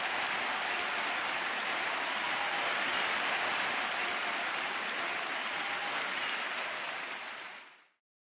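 Large crowd cheering and applauding, a steady din of clapping that fades and stops shortly before the end.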